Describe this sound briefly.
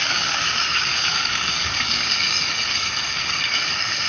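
Steady splash of water pouring from an outdoor standpipe spigot into a plastic kiddie pool.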